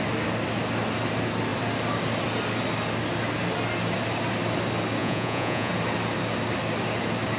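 R211 subway car standing at the platform with its air conditioning and onboard equipment running: a steady rushing hum with a low drone and a faint high whine.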